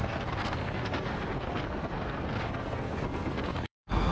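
2017 Indian Chief Vintage's Thunder Stroke 111 V-twin running at a steady cruise, with wind rushing over the microphone. About three and a half seconds in, the sound cuts out for a moment, then resumes louder.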